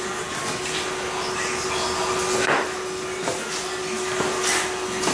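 Steady low hum with faint background noise in a small room, broken by one sharp click a little before two and a half seconds in and a few fainter knocks later.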